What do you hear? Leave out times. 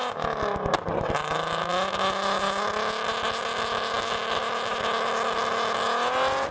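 Nissan 370Z's 3.7-litre V6 revved hard over and over.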